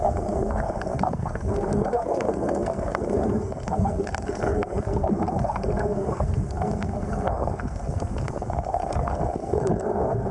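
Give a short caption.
Underwater sound of wave surge moving over a shallow rocky reef, recorded by an underwater camera: a loud, steady low rushing with a constant hum under it.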